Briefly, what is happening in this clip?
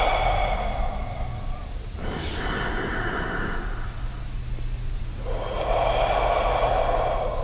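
A man doing ujjayi (ocean) breathing: slow, audible breaths drawn past a slightly contracted throat, a soft whispered 'huhh' that sounds like waves.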